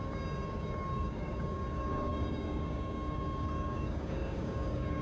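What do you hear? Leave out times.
Alstom Euroduplex high-speed power car standing with its pantograph up, its ventilation and electrical equipment running with a steady hum and a high whine that drops out briefly a couple of times.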